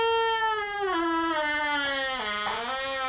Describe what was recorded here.
Second of my three favourite doors. Creaky hinges of a large metal door recorded with two AKG C 411 contact microphones placed on different parts of the door near the hinges Creaky hinges of a large metal door recorded with two AKG C 411 contact microphones placed on different parts of the door near the hinges and a Sound Devices 702 Field recorder